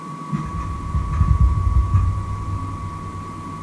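Low rumbling with a few dull thumps for about two seconds, from the man's handling work, over a steady high-pitched whine.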